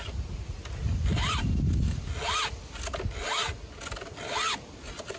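Chainsaw chain being hand-filed with a STIHL 2-in-1 file guide: round files sharpen the cutter tooth while the flat file lowers the depth gauge in the same stroke. The rasping strokes come about once a second, each with a brief ring that rises and falls in pitch.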